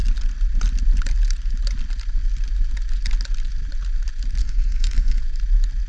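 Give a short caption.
Heavy wind buffeting on a camera microphone over a dense crackle of snow as the camera moves through deep powder.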